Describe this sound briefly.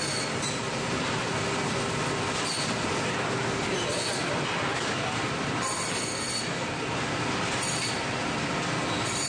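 Large stainless-steel meat band saw running continuously while lamb is cut into primals. The blade gives about a dozen short, high-pitched squeals as it cuts through the carcass pieces.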